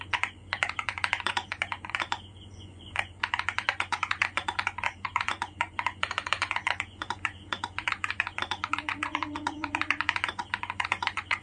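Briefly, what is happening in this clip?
Akko 5075S mechanical keyboard with Akko Lavender Purple tactile switches and GMK Bushido keycaps, typed on fast and steadily with a crunchy sound.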